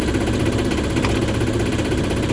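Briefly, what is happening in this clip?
A Shipman 28 sailboat's engine running steadily while motoring, a constant low drone with a slight throb.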